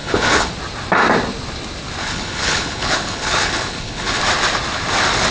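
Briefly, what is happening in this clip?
Packaging wrap being crinkled and pulled apart by hand to unwrap a new part.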